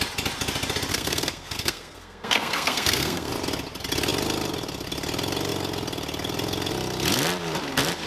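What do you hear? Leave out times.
Honda V6 engine swapped into a VW Beetle fires up and runs through its unfinished open stainless exhaust.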